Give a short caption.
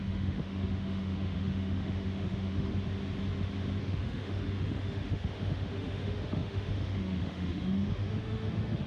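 Motorboat engine running steadily at towing speed, with wind on the microphone.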